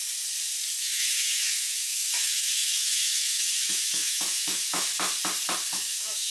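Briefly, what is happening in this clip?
Food sizzling steadily as it fries in a pan on the stove.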